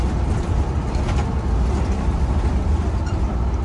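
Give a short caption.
Intercity bus engine running under way with road noise, heard from inside the cabin near the driver, with the horn tooted in traffic.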